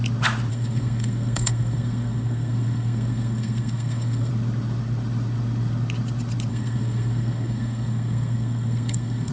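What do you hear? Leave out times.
A steady low hum with a few small sharp clicks and faint ticks from a precision screwdriver and screws on a smartphone's internal frame.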